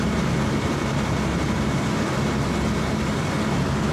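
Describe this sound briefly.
A steady mechanical drone with a constant low hum under an even rush of noise.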